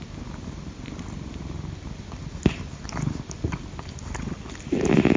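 A sleeping cat snoring: a faint low rumbling breath, then a louder snore about five seconds in that lasts just under a second.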